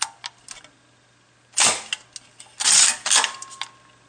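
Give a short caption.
Kiev 60 medium-format SLR being cocked and fired over and over.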